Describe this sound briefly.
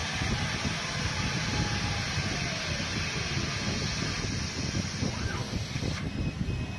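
Laser cutting machine cutting plywood: a steady rushing hiss of air with a low hum, and faint motor whines that glide up and down in pitch as the head traces curved shapes.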